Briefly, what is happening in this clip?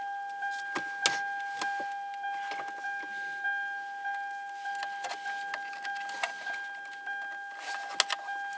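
Plastic dashboard trim and a wiring connector clicking and rattling as they are pried at and handled by hand, with a few sharper snaps. A steady high-pitched tone sounds throughout.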